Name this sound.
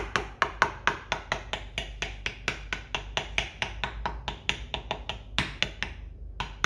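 fork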